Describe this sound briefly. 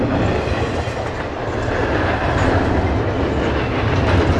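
Double-stack intermodal well cars of a freight train rolling past, steel wheels clicking over rail joints over a steady rumble.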